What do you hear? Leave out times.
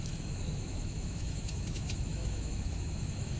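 A few faint ticks of a small knife peeling garlic cloves into a steel bowl, over a steady low rumble and a thin, steady high-pitched drone.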